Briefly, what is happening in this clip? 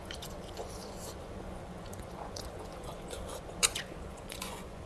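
Close-miked eating of spicy instant noodles with chopsticks: chewing, broken by irregular sharp clicks and taps.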